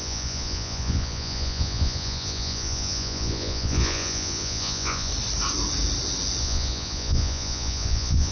Zischender Teebeutel Wasser
Sound of a tea bag whispering?